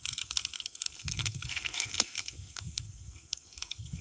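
Whole spice seeds sizzling and crackling in hot oil in a small frying pan over a wood fire: a dense, irregular patter of small pops.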